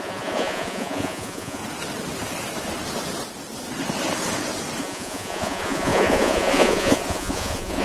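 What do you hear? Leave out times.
Snowboards scraping and hissing over packed snow, with wind rushing over the helmet-mounted camera's microphone.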